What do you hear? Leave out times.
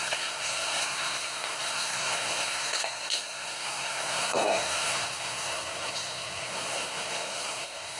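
Oil sizzling in a frying pan around a wet ground ridge-gourd paste just added to fried onion, with a wooden spatula stirring and a few sharp knocks on the pan.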